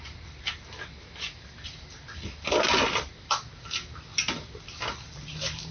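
Bobcat chewing raw chicken legs: scattered sharp crunches and clicks of teeth on bone, with one louder, longer crunch about two and a half seconds in.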